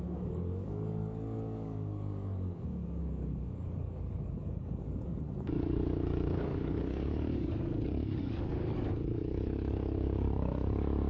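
Off-road vehicle engine running under way on sand, with a pitch that swells and falls about a second in; about six seconds in it gets louder and stays loud as the throttle opens.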